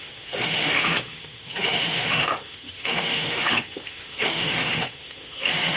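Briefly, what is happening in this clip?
Cow being milked by hand into a plastic bucket partly full of milk.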